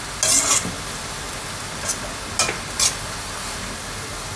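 A spatula stirring and tossing shredded vegetable and noodle filling in a black steel wok, scraping against the pan, over a low, steady sizzle. The loudest scrape comes about half a second in, with a few shorter ones around two to three seconds in.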